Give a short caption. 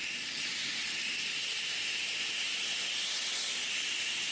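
Wind rushing over the camera microphone of a motorcycle at about 45 mph, with the motorcycle engine running underneath.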